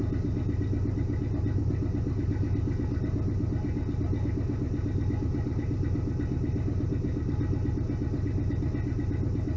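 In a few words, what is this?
train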